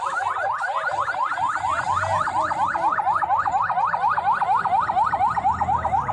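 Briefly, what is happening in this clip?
Ambulance siren sounding a fast yelp.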